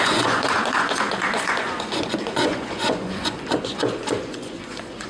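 Hand carving chisel paring into a block of wood: a dry scraping cut with many sharp clicks as shavings come away. It fades out over the last few seconds.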